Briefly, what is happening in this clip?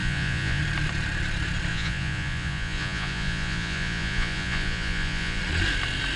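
Orcal Astor 125 motorcycle's single-cylinder four-stroke engine running under way.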